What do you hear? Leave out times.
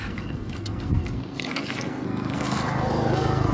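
Water splashing as a hand sweeps through shallow pond water.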